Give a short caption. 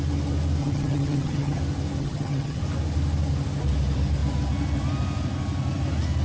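Ram 1500 pickup's engine idling as the truck is driven slowly out of a garage, a steady low rumble.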